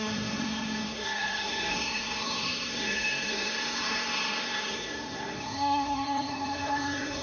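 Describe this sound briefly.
CNC router spindle milling a bent solid-wood chair back to shape: a steady machine whine over a rushing cutting noise. The whine shifts to new pitches a few times as the cut goes on.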